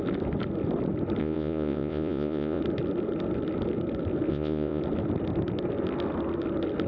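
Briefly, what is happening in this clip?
Road bike rolling over worn tarmac: a steady rumble of tyre and road vibration with many small rattling clicks.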